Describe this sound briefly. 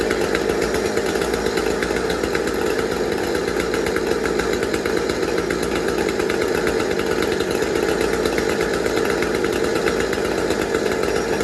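Husqvarna 455 Rancher two-stroke chainsaw idling steadily.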